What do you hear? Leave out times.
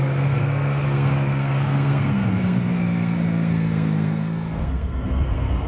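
A vehicle's engine running while driving along a road, its pitch rising and falling with the throttle.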